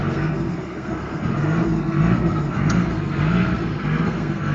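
Land Rover Defender's diesel engine revving up and down over and over, about two swells a second from about two seconds in, as the vehicle sits stuck in a muddy rut and strains to pull out.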